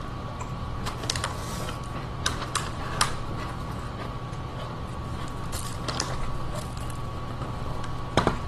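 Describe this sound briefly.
Mouth sounds of a man chewing a bite of sandwich: irregular wet clicks and smacks, a few at a time with short gaps between. A faint steady high hum runs underneath.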